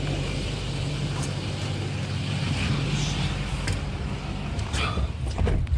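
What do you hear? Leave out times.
Vehicle engine running with a steady low rumble, heard from inside the cab.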